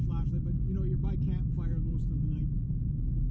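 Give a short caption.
Steady low rumble of a Honda Civic's engine and tyres heard from inside the cabin while driving on the road, with a voice talking on and off over it.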